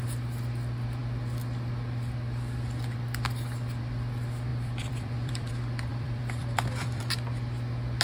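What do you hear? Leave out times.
Scattered light clicks and scrapes of a MacBook Air trackpad and its flex cable being handled against the laptop's metal top case.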